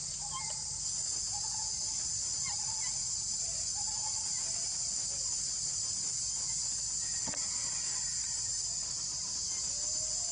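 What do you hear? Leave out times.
Steady chorus of forest insects, a high even shrill.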